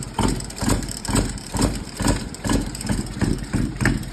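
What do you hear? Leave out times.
Kohler three-cylinder diesel engine from a Gravely JSV3000 side-by-side idling.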